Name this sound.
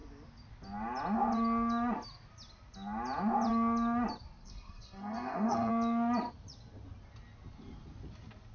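cow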